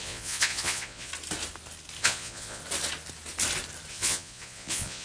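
Footsteps crunching over debris-strewn floor, uneven and hurried, about three steps every two seconds.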